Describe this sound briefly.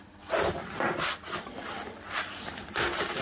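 Handling noise as a plastic inkjet printhead is set down and moved about on a workbench over paper tissues.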